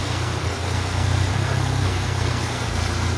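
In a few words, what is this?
workshop noise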